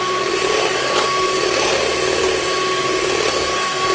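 Electric hand mixer running steadily, its beaters whipping a set ice cream base in a stainless steel bowl, with a constant motor whine. The base is being beaten to draw in air so that it grows in volume.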